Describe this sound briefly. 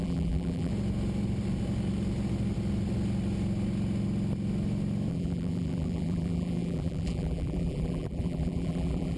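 Motorcycle engine running steadily under way, with wind and road noise.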